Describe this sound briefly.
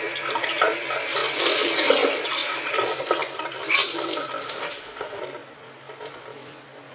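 Kitchen tap running into a stainless steel sink as something is rinsed under the stream.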